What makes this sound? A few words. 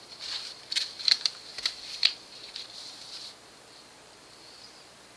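packaging handling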